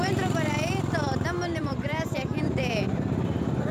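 Several people shouting and yelling over the steady running of a nearby vehicle engine.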